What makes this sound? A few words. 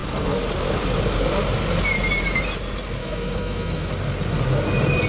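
train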